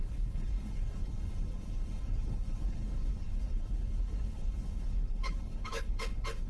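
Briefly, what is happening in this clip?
Bus engine running with a steady low drone, heard from the driver's cabin while driving.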